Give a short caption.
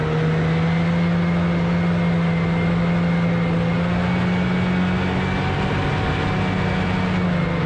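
1979 Scorpion Whip snowmobile's Cuyuna 440 two-stroke twin engine running steadily under way.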